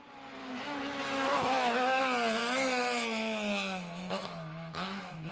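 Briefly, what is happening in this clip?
Two hillclimb race cars accelerating hard one after the other. First a Mitsubishi Lancer Evolution IX rally car pulls up through the gears.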